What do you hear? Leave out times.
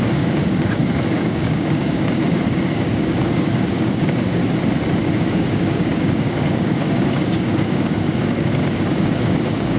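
Steady cabin noise inside a Boeing 777-300ER climbing out after take-off: the low drone of its GE90-115B engines and air rushing past the fuselage, unchanging throughout.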